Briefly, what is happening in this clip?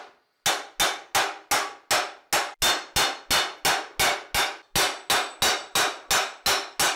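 Hammer striking a red-hot steel helmet edge on a steel stake.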